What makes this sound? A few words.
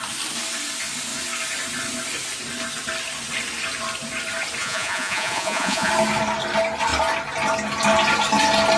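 running water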